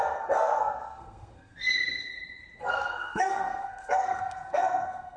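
A dog barking: three barks at the start, a high steady whine lasting about a second, then a regular string of barks in the second half.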